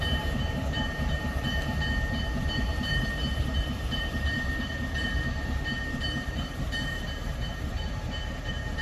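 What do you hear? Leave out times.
Wabash F-unit diesel locomotive running light and moving away: its engine rumbles with an even pulse that fades steadily as it recedes.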